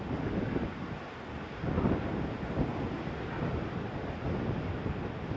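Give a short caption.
Wind buffeting the camera microphone over the wash of ocean surf.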